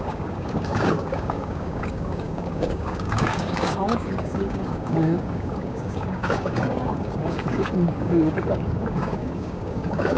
Müggelsee, Köpenick, Berlin, Deutschland - pier ambience
sitting on the pier in the early autumn sun, at Müggelsee near Berlin
(Sony PCM D50)
Berlin, Germany, 25 September 2016